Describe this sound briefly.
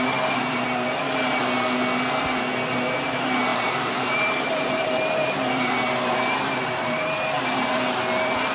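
Shark upright vacuum cleaner running steadily on carpet, a constant motor whine over the rush of air.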